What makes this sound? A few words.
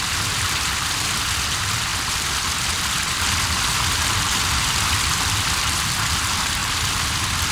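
waterfall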